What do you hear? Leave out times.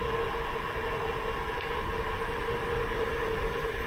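Gravel bike rolling fast on asphalt, a steady hum from the tyres and drivetrain.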